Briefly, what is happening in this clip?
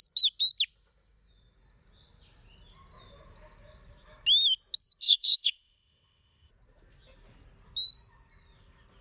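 Female oriental magpie-robin singing the call used to rouse males.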